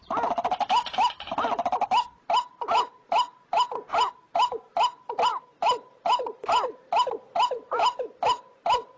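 Marsh bird calling loudly: a fast, even series of short barking notes, about two and a half a second, with a harsh burst of rattling calls between about half a second and two seconds in.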